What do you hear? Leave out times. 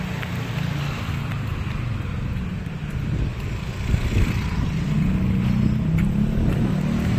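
Street traffic with motorcycles and cars passing close by, their engines running under steady road noise.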